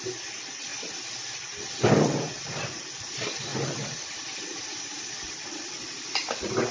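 Bathroom tap running steadily into a sink while water is splashed onto a face with cupped hands to rinse off face wash. There are a few louder splashes, about two seconds in and again near the end.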